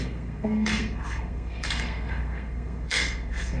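A few sharp hand clicks and taps, spaced about a second apart, the loudest about three seconds in.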